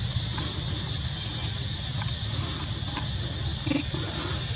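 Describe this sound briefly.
Steady high insect drone over a low rumble, with a few faint scattered clicks.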